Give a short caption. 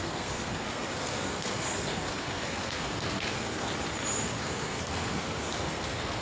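Steady rain falling.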